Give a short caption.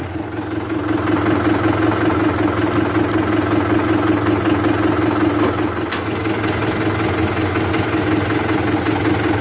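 Tractor diesel engine running while the tractor drives along.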